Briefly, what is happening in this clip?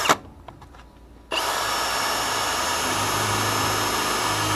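Milwaukee M18 cordless drill boring a hole through a steel truck frame rail.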